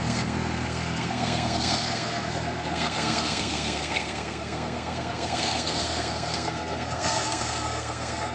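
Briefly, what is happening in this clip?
Tractor diesel engine running steadily while driving a tractor-operated mobile shredder through standing plants.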